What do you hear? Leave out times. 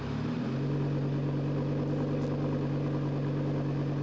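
Cupra Formentor VZ5's 2.5-litre turbocharged five-cylinder idling steadily through an Akrapovic Evolution titanium exhaust with its exhaust flap closed.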